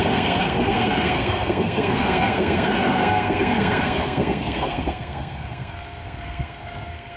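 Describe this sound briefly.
Level-crossing alarm ringing steadily.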